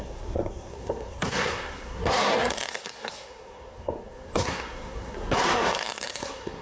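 Navy military Roman candle firing: sharp pops, with the loudest bangs about two and five and a half seconds in, each trailing off into about a second of crackling.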